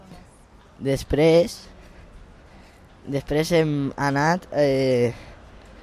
Soundscapes > Urban
20251118 IETramuntana Retorn AndreuLucia
Urban Ambience Recording in collab IE Tramunta, Barcelona, Novembre 2025. Using a Zoom H-1 Recorder. In the context of "Iteneraris KM.0" Project.
Urban, SoundMap